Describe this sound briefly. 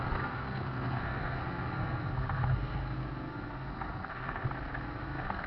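A motor vehicle's engine runs steadily at low speed, heard from on board, with rattling and road noise from a rough dirt track.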